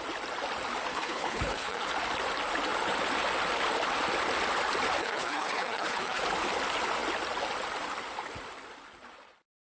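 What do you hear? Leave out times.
Steady splashing of water pouring from a pool's waterfall features into the pool.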